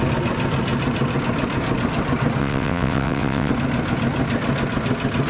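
An engine idling steadily, a continuous low hum over street noise.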